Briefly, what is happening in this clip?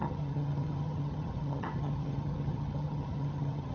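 Fine-tip permanent marker writing on a small paper label.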